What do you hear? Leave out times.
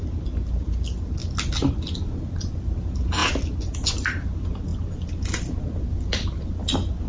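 Close-miked chewing and lip smacking as crab meat is eaten, with scattered sharp clicks from crab shell being picked apart by hand.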